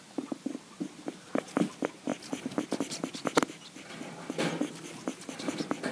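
Guinea pig breathing with a strange clicking sound, a run of irregular short clicks several times a second, sounding labored: the sign of a respiratory infection with mucus in the lungs that she is trying to clear.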